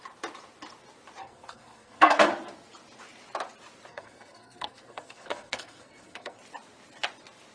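Utensil clicking and scraping against a small plastic bowl while goat cheese is mixed with chopped herbs, in irregular taps, with one louder, longer clatter about two seconds in.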